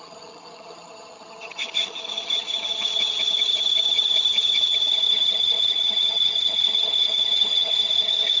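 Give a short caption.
Metal lathe cutting a truck engine sleeve.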